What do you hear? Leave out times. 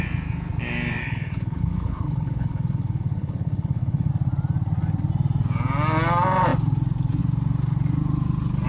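Small motorcycle engine running under way, heard from the bike itself.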